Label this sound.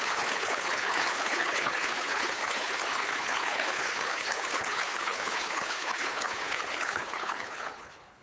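applause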